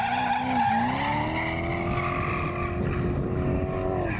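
Drift car engine revving hard: the pitch dips, climbs from about a second in and holds high and steady, then drops near the end. Tyres squeal and hiss as the car slides.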